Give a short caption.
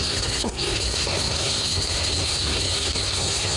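Pork pieces and freshly added sliced onions sizzling in oil in a frying pan, a steady hiss while they are stirred with a spatula.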